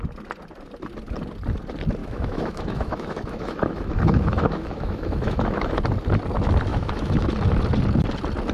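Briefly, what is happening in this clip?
Mountain bike rolling over a loose, rocky trail: tyres crunching and skittering over stones with a running rattle of the bike's parts.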